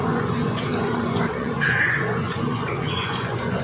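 Thick fish curry simmering in a kadai over a gas burner: a steady low bubbling rumble with a few faint pops.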